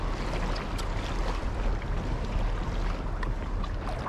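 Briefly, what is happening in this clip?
Sea water lapping and slapping against the plastic hull of a Hobie Pro Angler kayak under way, a steady wash broken by frequent small splashes. Wind rumbles on the microphone underneath.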